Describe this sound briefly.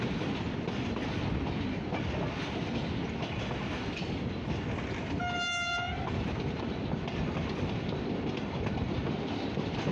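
HGMU-30 diesel-electric locomotive running at speed, heard from its side: a steady rumble of engine and wheels on rail.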